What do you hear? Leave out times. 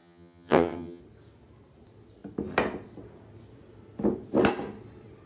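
Heavy wooden blocks and boards set down on a workbench and knocked against one another as they are stacked: about five separate wooden knocks, each with a short ring.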